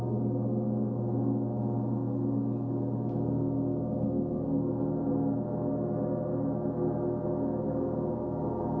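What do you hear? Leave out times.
A 39-inch KI gong sounded with a soft fleece-headed mallet, ringing in a dense, sustained wash of many steady tones with a deep hum underneath.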